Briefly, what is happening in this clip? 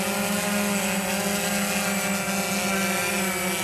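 Walkera QR X350 Pro quadcopter hovering close by, its propellers giving a loud, steady buzz.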